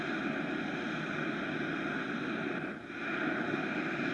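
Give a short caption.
Jet aircraft engine running steadily.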